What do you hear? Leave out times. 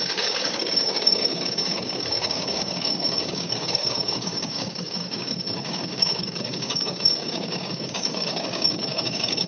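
Switchback wooden roller coaster train running on its track.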